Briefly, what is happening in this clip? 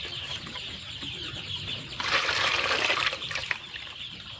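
Young chickens cheeping.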